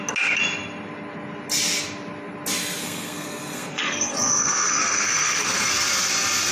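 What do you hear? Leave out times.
Automatic wood copy lathe turning a wooden blank. It starts quieter with a few short knocks.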